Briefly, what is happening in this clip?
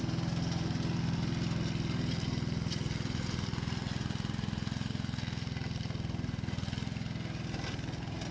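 Gasoline engine of a Vigorun VTC550-90 remote-control tracked lawn mower running steadily under load as it cuts through tall weeds.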